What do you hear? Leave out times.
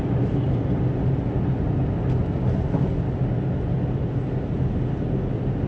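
Car interior noise while driving on a snow-covered road: a steady low rumble of engine and tyres.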